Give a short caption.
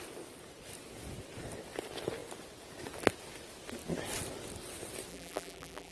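A hand digger cutting through grass turf and soil.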